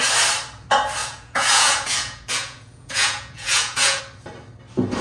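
Trowel scraping a thin skin coat of mortar across the back of a tile, in about eight short strokes.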